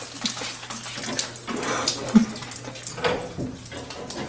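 Water splashing and pouring in irregular gushes from a leaking pipe joint: a failed home plumbing repair leaking under test.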